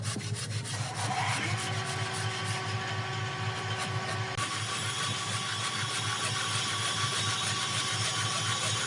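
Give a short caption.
Hand-pulled wooden frame saw cutting into a dry tree stump. The blade rasps steadily back and forth in an even stroke rhythm.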